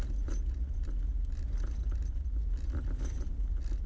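Jeep Wrangler driving slowly on a wet gravel road, heard from inside the cab: a steady low rumble of engine and tyres, with scattered light clicks and rattles.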